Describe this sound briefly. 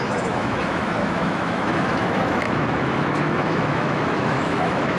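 Steady hum of city traffic.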